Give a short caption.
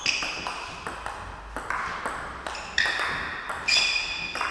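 Table tennis ball being hit with bats and bouncing on the table, each contact a sharp click with a brief ringing ping.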